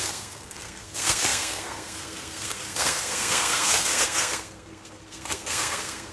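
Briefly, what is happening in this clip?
Thin plastic bag crinkling and rustling in bursts as a folded mosquito net is pulled out of it and the bag is handled.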